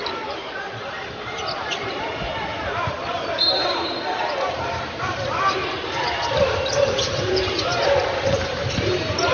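Arena crowd noise at a college basketball game, with a basketball being dribbled on the hardwood court and voices shouting in the hall. A brief high tone sounds about three and a half seconds in.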